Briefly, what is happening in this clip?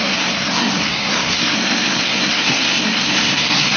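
Model steam locomotive and coal wagons running on the layout's track.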